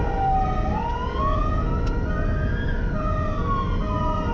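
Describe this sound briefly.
Emergency siren of a fire-rescue vehicle wailing, heard from inside its cab.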